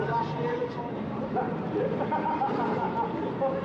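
Indistinct voices chattering close to the microphone, over a steady background of car engines running.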